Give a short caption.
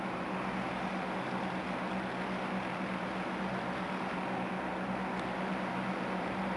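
Steam locomotive Wa 165 drifting slowly with a steady hiss of steam and a low steady hum, with no exhaust beats.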